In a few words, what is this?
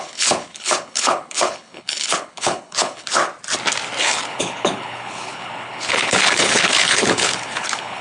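knife chopping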